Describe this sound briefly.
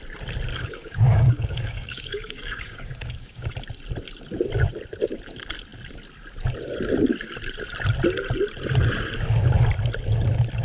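Water sloshing and gurgling heard underwater through a GoPro's microphone.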